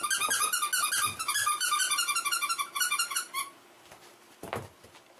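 Squeaker inside a plush dog chew toy squeaking rapidly and repeatedly as a small terrier bites down on it, stopping suddenly about three and a half seconds in. A single short thump follows about a second later.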